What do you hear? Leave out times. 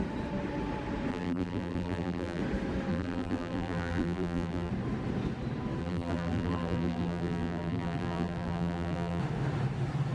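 Indian Railways WDP-4D diesel-electric locomotive, with its EMD 16-cylinder two-stroke engine, hauling an express train in along a station platform.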